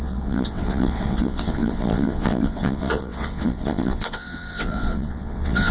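A running engine hums steadily, with irregular clicks over it. About two-thirds of the way in the hum drops and a dashboard warning buzzer sounds in two short pulses during the failed attempt to jump-start the old Chevy C10 pickup.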